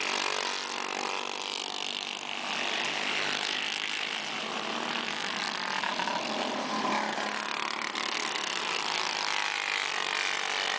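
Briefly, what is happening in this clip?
Several racing go-kart engines running hard together in a high, buzzing drone.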